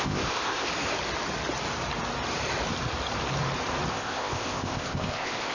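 A steady, faint rush of wind on the microphone and flowing river water, with a few soft knocks.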